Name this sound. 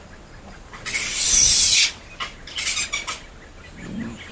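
mandrill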